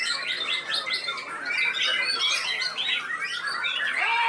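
White-rumped shamas singing, a dense run of rapid, sweeping whistled notes mixed with harsher notes, with several birds overlapping. The loudest burst comes near the end.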